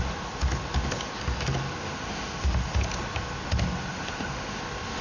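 Computer keyboard keys being typed in an irregular run of light clicks as a short word is entered.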